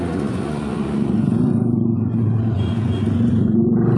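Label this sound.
vehicle engine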